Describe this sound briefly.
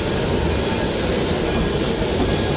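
Narrow-gauge train running.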